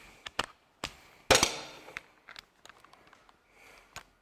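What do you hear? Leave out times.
Scattered clicks, clinks and clunks of hand tools being picked up and handled.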